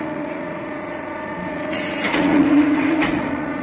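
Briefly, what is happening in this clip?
Hydraulic silage-corn bagging machine running with a steady hum of several pitched tones from its motors.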